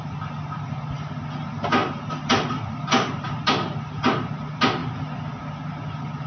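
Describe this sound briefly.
Steady low machine hum inside a tower crane cab, with sharp clicks or taps coming in runs.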